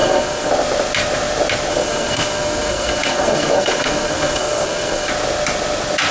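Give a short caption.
Screwdriver turning a small screw out of an LCD monitor's main circuit board on its metal chassis: scattered light clicks and ticks at irregular intervals.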